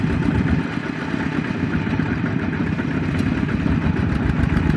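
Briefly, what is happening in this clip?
Kubota diesel engines of two-wheel walking tractors running steadily as they haul trailers of rice sacks.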